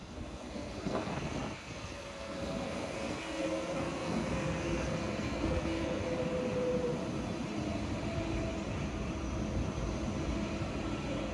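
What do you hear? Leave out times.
An ICE T (Class 411) electric multiple unit rolls into the station and slows to a stop. Its wheels rumble on the rails under steady whining tones that shift in pitch as it slows.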